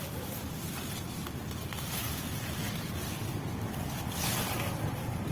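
Wind buffeting the microphone, a steady low rumble, with a few brief rustles of leafy plants being handled, the clearest about four seconds in.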